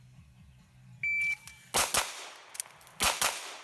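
Shot timer's start beep, then two pistol shots in quick succession, a pause of about a second for a magazine change, and two more quick shots: a 2-reload-2 drill run against the timer.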